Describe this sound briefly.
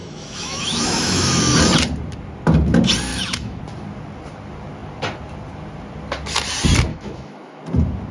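Cordless 18V drill with a spot weld cutter boring out a spot weld in a rusted steel truck-bed crossmember.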